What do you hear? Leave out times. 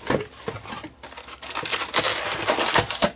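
Foil-wrapped trading-card packs crinkling as they are pulled from a cardboard box and stacked, with rustling cardboard and sharp knocks of the packs and box on a countertop.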